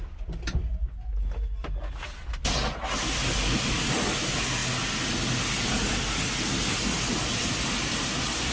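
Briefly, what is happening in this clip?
Gaocheng GC-RS3 2300 W electric pressure washer spraying. After a low rumble and a few knocks.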